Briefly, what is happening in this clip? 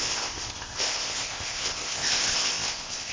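Clear plastic bag crinkling and rustling steadily as it is pulled open and handled by hand.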